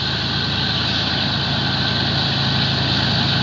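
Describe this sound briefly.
Approaching freight train led by two GE ES44DC diesel locomotives, its rumble growing steadily louder as it nears.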